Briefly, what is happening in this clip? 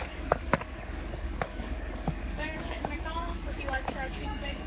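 Car engine idling, heard from inside the cabin as a steady low rumble.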